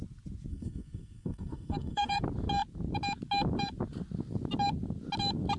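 Metal detector giving a dozen or so short mid-pitched beeps in quick clusters, starting about two seconds in, as its search coil passes over a buried metal target. Under the beeps is a continuous low rumble.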